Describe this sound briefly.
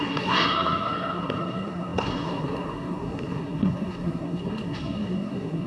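Tennis ball struck by rackets in a short point.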